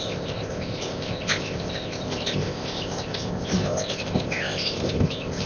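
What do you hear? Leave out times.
Chicks pecking at food on a paper plate: scattered taps and scuffs, with soft clucking and peeping.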